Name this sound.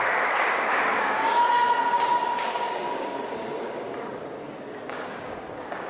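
table tennis ball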